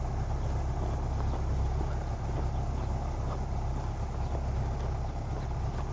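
Tractor engine running steadily as it drives a mounted boom sprayer across a corn field, heard as an even low rumble.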